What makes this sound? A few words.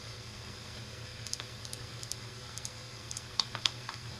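mouse and keyboard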